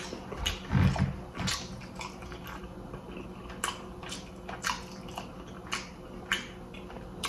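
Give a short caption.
Close-up mouth sounds of a person eating baked chicken drumsticks: quiet chewing, biting and wet lip smacks as meat is pulled off the bone, with many small scattered clicks.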